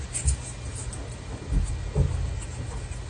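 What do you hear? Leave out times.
White burnishing stick rubbing on the metal slip-ring of an old carbon-track potentiometer, in faint, short scraping strokes. It polishes the wiper's contact surface to restore good contact.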